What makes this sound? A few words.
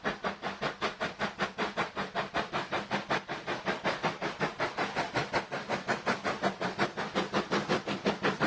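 steam locomotive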